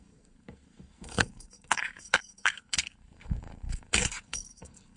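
Kitten batting at a cat toy on a coiled metal spring, making an irregular string of rattles, clinks and knocks.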